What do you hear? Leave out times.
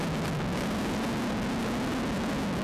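A motor vehicle's engine running at speed, its hum wavering slowly up and down, under a loud, steady rushing of wind and road noise.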